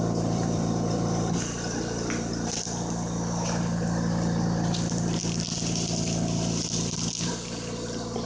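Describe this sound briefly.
Guinea pigs chewing dried forage close up.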